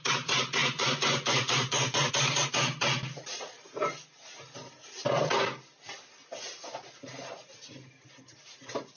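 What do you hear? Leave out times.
Hand work on a wooden workbench.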